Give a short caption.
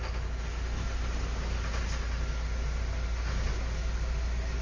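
Steady low rumble of a MAZ-105 articulated bus's engine, heard from inside the passenger cabin, with a few faint knocks from the cabin fittings.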